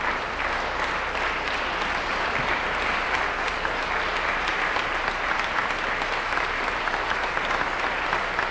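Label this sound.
audience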